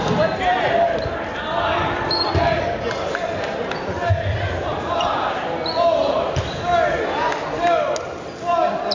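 Dodgeballs thudding on a hardwood gym floor and against players during a game, the loudest thud about four seconds in, with players and spectators shouting, echoing in the gym hall.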